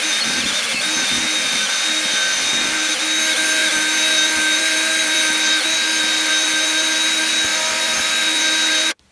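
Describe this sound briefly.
Cordless drill spinning a homemade quarter-inch threaded-rod paddle mixer through thinset mortar.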